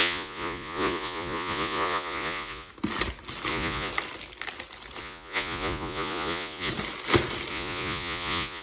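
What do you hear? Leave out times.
Plastic packaging being handled and unwrapped: irregular crinkling and rustling with a few sharper snaps, as a wallet is taken out of its clear plastic bag.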